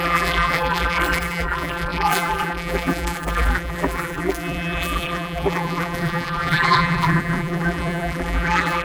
End of School Childrens Playground
One of Berlins most characteristic late afternoon sounds, here with distant roars from Tegel airport.
Berlin, Germany, 3 November 2011